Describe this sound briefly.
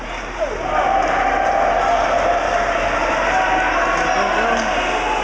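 Ice hockey game sounds in a rink.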